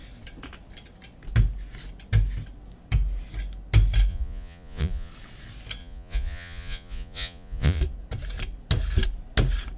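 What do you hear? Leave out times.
Objects being handled on a tabletop: scattered knocks and deep bumps, with rubbing and scraping in between.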